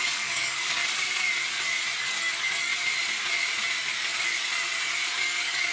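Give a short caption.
Corded electric rotary polisher buffing an aluminium pontoon tube.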